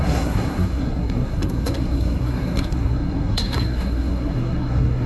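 A few sharp metal clinks of a hand tool on a broken bolt in a car suspension crossmember, the loudest about three and a half seconds in, over a steady low rumble.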